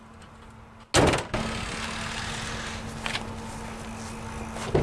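The hood of a 2007 Toyota Tacoma pickup slammed shut about a second in: one loud thump.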